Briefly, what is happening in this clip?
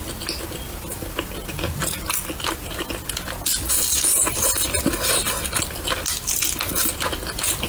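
A person eating close to the microphone, chewing and biting into meat, with many small clicks running throughout.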